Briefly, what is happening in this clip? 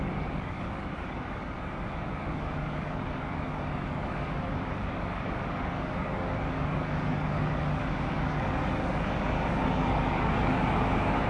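Diesel electric multiple unit (DEMU) train running past at close range: a steady rolling rumble with a low engine hum, growing steadily louder as the diesel power car comes alongside.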